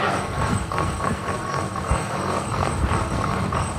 at the beginning of the recording a truck passing just by the mics, then various construction sounds